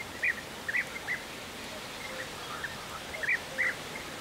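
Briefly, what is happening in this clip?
European bee-eater calls.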